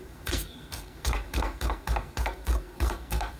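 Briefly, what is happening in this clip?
A mesh stress ball filled with gel beads being squeezed and released over and over close to the microphone. A few scattered squishes come first.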